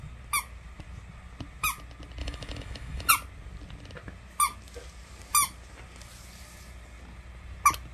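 Pink pig squeaky toy squeaking six times at irregular intervals, each a short, sharp, high squeak with a slight drop in pitch at the end.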